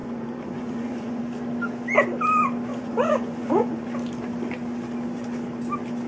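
Three-week-old puppies giving short, high-pitched squeaks and whimpers as they play-wrestle, a cluster of cries about one and a half seconds in and a few scattered ones later. A steady low hum runs underneath.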